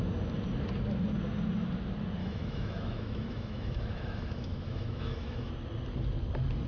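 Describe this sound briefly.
Steady low rumble of a bicycle rolling along a paved footpath.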